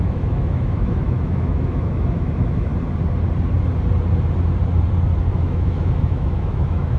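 Steady low engine drone and tyre road noise heard inside a car's cabin while it cruises at highway speed.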